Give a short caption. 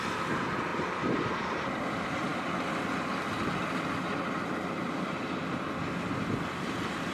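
Kubota DC-105X combine harvester working in a rice crop: its diesel engine and threshing machinery run with a steady hum.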